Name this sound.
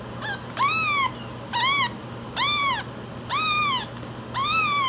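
kitten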